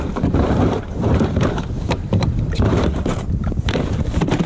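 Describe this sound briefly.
Wind buffeting the microphone, with many sharp clicks and knocks scattered throughout.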